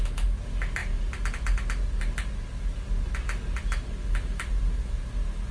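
Fingers tapping on a handheld phone, about twenty light, sharp clicks in irregular quick clusters, like typing.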